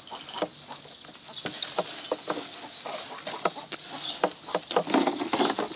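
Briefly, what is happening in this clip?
Clicks and knocks of plastic toy trucks being handled and pushed over garden soil.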